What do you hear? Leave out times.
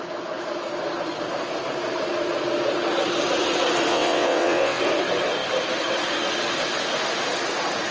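Three-rail model trains running on the layout.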